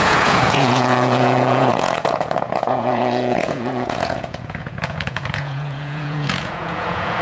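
Mitsubishi Lancer Evolution rally car's turbocharged four-cylinder engine passing close at full throttle, then pulling away. The engine note is held in short, even bursts broken by gearshifts, with a cluster of sharp pops and cracks, and it fades as the car goes into the distance.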